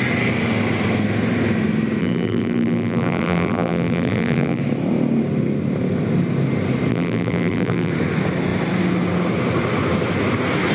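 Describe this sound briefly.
Motorcycle engine running while riding in traffic, its pitch rising and falling with the throttle, with a louder surge a little past the two-thirds mark.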